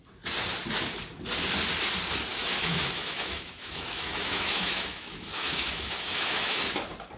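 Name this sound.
pet tunnel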